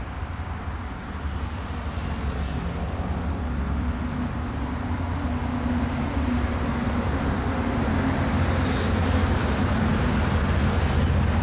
Warning tone, Train traveling through, Traffic Noise, Rode NT4+Zoom H4n
高雄市 (Kaohsiung City), 中華民國, 3 March 2012